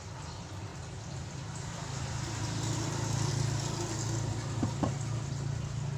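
Steady low hum under a rushing noise that swells and fades in the middle, with two light clicks in quick succession about four and a half seconds in as the brake booster is handled.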